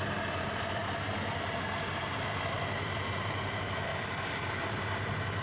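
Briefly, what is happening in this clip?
FMWorld WD102Pro rice combine harvester running at work, engine and threshing machinery making a steady drone: a constant low hum under a high hiss.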